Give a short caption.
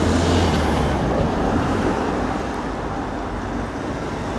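Road traffic with motor vehicles passing.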